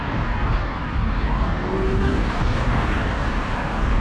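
Steady city traffic noise around a large square, with low wind rumble on the microphone of a slowly moving scooter. A brief faint tone sounds about two seconds in.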